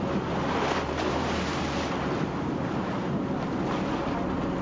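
Open-sea water churning and slapping around a boat's stern, with wind buffeting the microphone and a steady low hum of the boat's engine underneath; a slight swell in the water noise about a second in.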